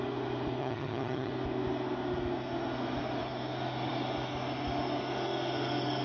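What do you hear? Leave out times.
Diesel engine of a Hino 500 dump truck pulling up a steep grade, a steady drone with a whine, growing louder as the truck comes alongside and passes close by.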